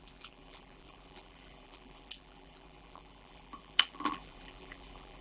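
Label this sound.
crab shell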